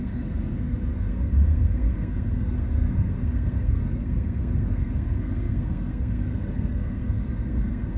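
Steady low-pitched rumble of road and tyre noise inside a Tesla electric car's cabin as the car rolls slowly, with no engine sound.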